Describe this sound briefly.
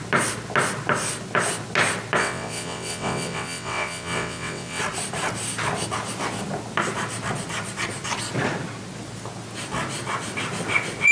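Stick chalk scraping across black paper in quick back-and-forth colouring strokes.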